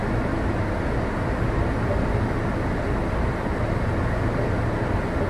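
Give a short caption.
Seaside Line 2000-series automated guideway train car standing at a station with its doors open: a steady low hum under an even rush of onboard equipment and ventilation, with no rise or fall in pitch.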